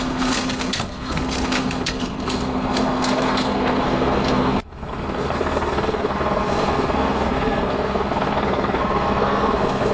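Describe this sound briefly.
A vehicle engine runs with a steady low drone while the overturned car is rolled onto its side by the towing crew.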